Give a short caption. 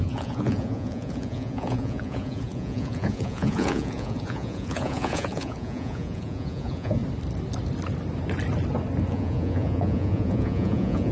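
Sounds from a seated kayaker fishing: a steady low rumble of wind and water against the kayak, with scattered small knocks and clicks on the hull.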